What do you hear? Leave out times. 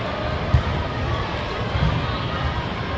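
Indoor volleyball play in a large gym hall: the ball being hit and bouncing, and sneakers squeaking on the hardwood court, over the talk and shouts of players and spectators.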